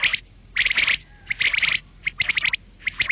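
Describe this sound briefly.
Recorded gamebird calls played as a hunting lure.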